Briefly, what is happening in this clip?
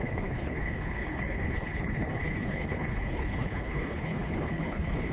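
A vehicle driving along a dirt forest trail: steady engine and tyre rumble with a steady high-pitched whine on top.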